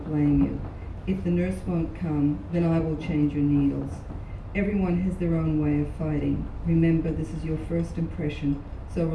neoscenes: Norie at Glee Books
Glebe New South Wales, Australia